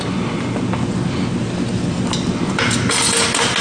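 A faint steady hum, then a quick run of light clinks and clatters about three seconds in, from hardware being handled while the check valve is fitted to a grinder pump.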